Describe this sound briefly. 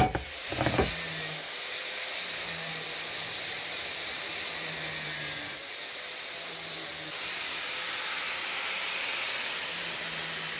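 An angle grinder with an abrasive disc runs with a steady high whine and grinding hiss against a cast-metal umbrella-stand base.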